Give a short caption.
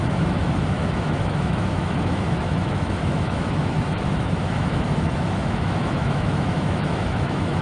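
Deep, steady brown noise: an unbroken, muffled rush with most of its weight in the bass and no distinct waves or other events.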